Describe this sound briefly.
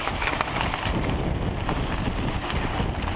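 Wind rushing over the microphone of a camera carried on a mountain bike riding fast on a dirt trail, with low tyre rumble and many small rattles and knocks from the bike over the rough ground.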